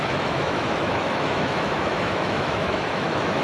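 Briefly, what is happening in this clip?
Fast river rapids rushing steadily: an even, unbroken wash of whitewater over rocks.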